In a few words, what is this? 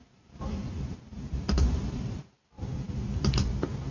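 computer clicks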